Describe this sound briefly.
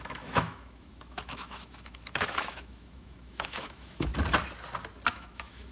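Scattered light clicks and crinkles from plastic blister packs on cardboard cards of Hot Wheels cars being handled, in a handful of short separate bursts.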